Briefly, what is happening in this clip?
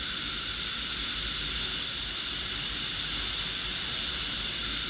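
Steady in-flight noise of an IAR IS-28M2 two-seat motor glider, heard from a camera mounted outside on the airframe: a loud, even rush of air with a hiss on top that does not change.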